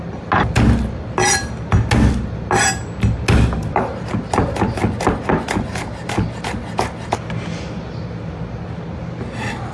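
Knife chopping food on a cutting board: a run of sharp strokes, the first few heavier and about half a second apart, then lighter, quicker strokes that stop about three-quarters of the way through.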